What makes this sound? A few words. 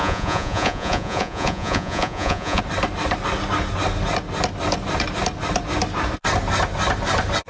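power hammer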